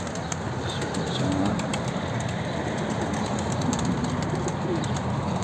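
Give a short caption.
Domestic pigeons cooing steadily.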